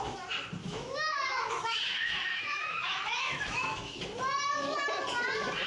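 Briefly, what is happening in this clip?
Several young children playing together, chattering and calling out in high voices throughout.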